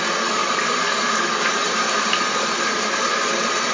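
Tap water running steadily into a sink basin over hands being washed.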